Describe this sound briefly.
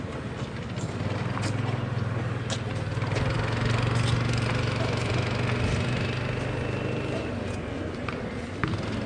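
Small engine of a riding infield groomer running steadily as it drags the dirt infield, its hum rising and falling in strength, with occasional short clicks.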